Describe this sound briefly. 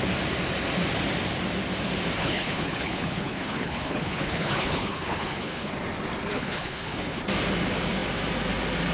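DAF truck's diesel engine running as the truck drives slowly, heard from inside the cab as a steady hum under dense road and engine noise.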